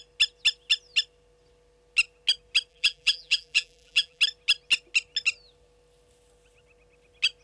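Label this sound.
lapwing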